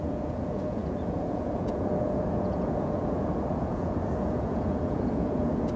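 Twin-engine jet airliner climbing out after takeoff: a steady low rumble of its engines at climb power, with a faint steady whine, swelling slightly about two seconds in.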